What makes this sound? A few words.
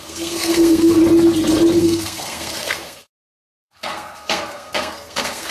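noise instrument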